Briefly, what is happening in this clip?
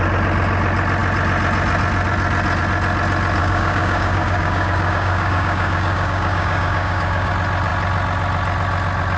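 John Deere 6506's 6.8-litre six-cylinder diesel engine idling steadily.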